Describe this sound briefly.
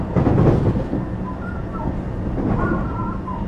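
Running noise inside a JR West 225 series 0 electric train at speed: a continuous rolling rumble with steady tones from its Toyo IGBT inverter traction gear, and irregular clacks from rail joints.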